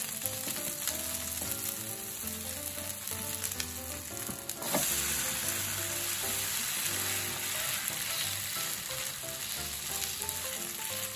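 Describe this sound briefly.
Okonomiyaki batter of shredded cabbage and corn frying on a hot griddle: a steady sizzle with occasional sharp ticks.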